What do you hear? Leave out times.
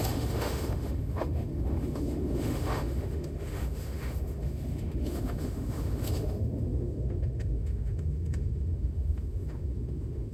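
A canvas backpack being lifted and put on: fabric rustling and strap handling.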